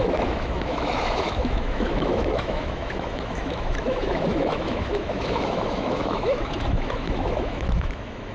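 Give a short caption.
Kayak paddle strokes dipping and splashing, with the river's moving water rushing and gurgling around a whitewater kayak's hull.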